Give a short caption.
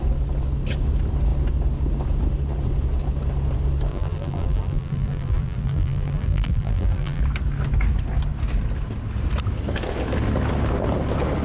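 Toyota Land Cruiser FJ80's straight-six engine running at low revs as the truck crawls down a rough dirt track in four-wheel-drive low range; the engine note steps up and down a few times.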